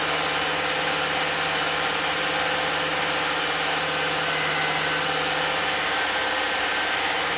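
Old 8mm film projector running, a steady mechanical whirr with a constant low hum.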